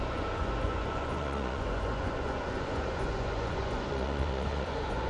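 Boeing 737-800's CFM56 jet engines running steadily at low power as the airliner taxis, a continuous rumbling whine.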